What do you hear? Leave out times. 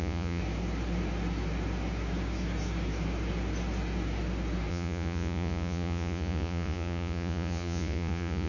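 A steady low hum, unchanging throughout, with a few faint light ticks over it.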